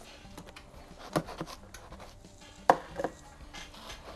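Cardboard box being handled on a workbench as it is opened: soft rubbing and scraping with a few sharp knocks, the loudest coming in two pairs about a second and a half apart.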